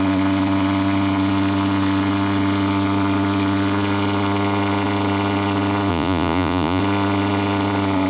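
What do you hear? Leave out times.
Superfogger KB 150 thermal fogging machine's pulse-jet engine running with a loud, steady buzzing drone.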